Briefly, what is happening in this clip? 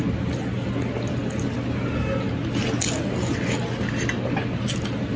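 Hand-eating sounds: fingers squishing and kneading mashed food against a steel plate, with soft chewing and mouth smacks. Scattered small clicks over a low steady hum.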